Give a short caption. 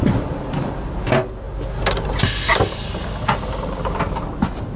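Interior sliding doors between the cars of a TGV Duplex opening and closing as someone passes through.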